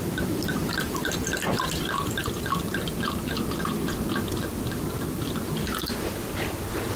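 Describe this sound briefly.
Sake glugging out of a glass bottle as it is poured into a spouted pourer.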